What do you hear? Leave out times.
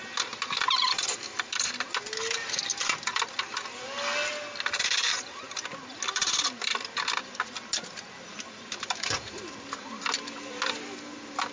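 Cordless impact driver backing screws and knockdown fittings out of a wooden chair frame in short runs, among clinks of loose metal hardware and knocks of wooden parts being handled.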